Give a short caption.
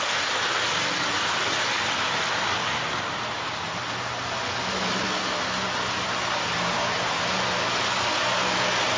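Toy rapid-transit train powered by a Marx double reduction motor, running on the track: a steady electric-motor whir with wheels rattling over the rails.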